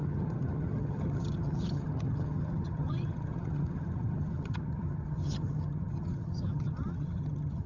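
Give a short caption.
Steady low road rumble inside a moving car's cabin, with scattered light clicks and rustles of trading cards being handled.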